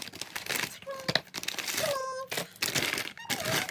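Irregular crinkling and rustling of a plastic-wrapped chocolate package and a gift bag as the chocolate is pulled out and handled.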